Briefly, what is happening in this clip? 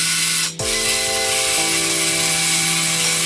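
Power drill spinning a wide cutter bit into a wooden rod.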